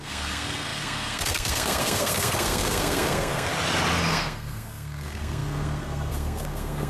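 Film soundtrack with a rapid burst of automatic gunfire about a second in, lasting over a second. It is followed by a steady low engine drone from military vehicles and a helicopter.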